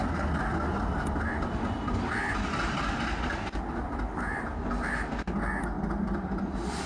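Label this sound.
diesel locomotive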